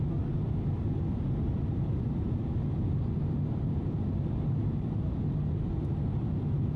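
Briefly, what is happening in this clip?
Steady cabin noise of a jet airliner on final approach: engine drone and rushing air with a constant low hum.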